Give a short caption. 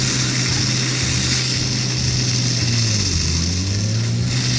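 Portable fire pump engine running steadily under load while hoses spray.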